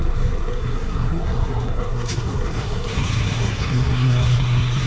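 Boat's outboard motor idling with a steady low hum.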